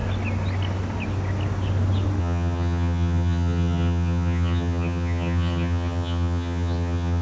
Xiaocukeng, Pinglin Dist., New Taipei City - a small mountain road
Next to a small mountain road, Insects sounds, traffic sound, The sound of water droplets
Sony PCM D50
Xindian District, 小粗坑路, 21 February 2012